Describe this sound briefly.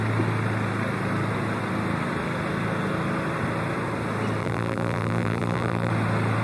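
Steady low motor hum with a broad even hiss, like distant road traffic; the hum fades and returns a few times.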